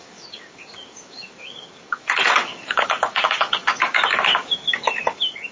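Typing on a computer keyboard: a quick, uneven run of keystrokes starting about two seconds in and lasting about three seconds.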